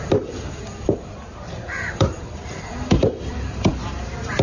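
Heavy cleaver chopping through tuna flesh into a thick wooden chopping block: about seven sharp knocks at uneven intervals, two in quick succession a little after three seconds.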